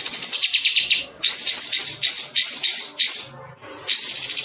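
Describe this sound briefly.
A songbird singing fast, high-pitched trills.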